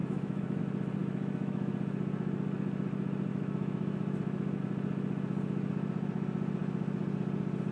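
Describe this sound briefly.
Riding lawn mower's engine running steadily.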